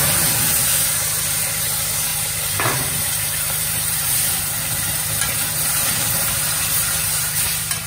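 Liquid poured from a mug into a hot metal pan of ghee-roasted semolina, sizzling and bubbling steadily, with a spatula stirring and scraping against the pan, more scraping near the end.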